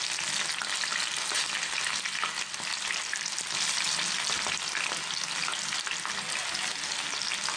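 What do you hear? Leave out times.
Sweet corn kernels coated in rice flour and corn flour deep-frying in a pan of hot oil: a steady sizzle thick with fine crackles.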